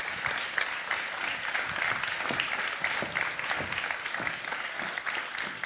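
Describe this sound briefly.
Studio audience applauding.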